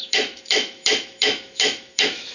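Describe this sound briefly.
A hammer striking the steel steering knuckle of a Peugeot 206 to seat the lower control arm's ball joint. It gives sharp metallic blows.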